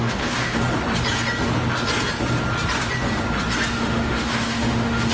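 JK-AW-1200 automatic chicken cage wire-mesh welding machine running through its welding cycles: metallic clacks and clatter about twice a second as the cross wires are welded and the mesh is fed forward, over a low hum that comes and goes.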